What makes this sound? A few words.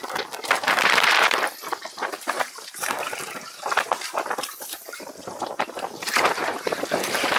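water splashing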